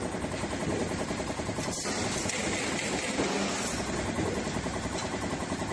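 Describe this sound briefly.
Corrugated-carton stitching machine running, its stitching head driving wire staples in a fast, rhythmic clatter.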